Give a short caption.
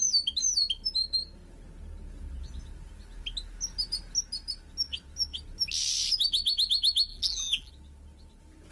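Goldfinch × canary hybrid (mule) singing: fast, high twittering broken by three loud stretches of rapid trilling.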